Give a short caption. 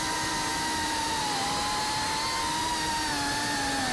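FPV quadcopter's brushless motors and propellers whining loudly as it flies, recorded close up by the onboard camera.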